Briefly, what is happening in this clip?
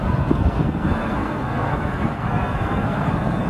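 Turbofan jet engines of transport aircraft running at takeoff power as the planes climb steeply, a continuous roar with a faint high whine.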